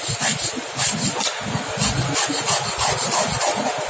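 Ballpoint pen scratching across sketchbook paper in a run of short, quick strokes, about three a second, as lines are drawn and hatched in. Faint.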